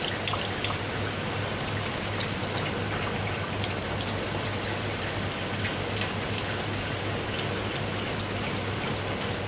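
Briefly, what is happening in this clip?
Heavy rain falling in a steady hiss.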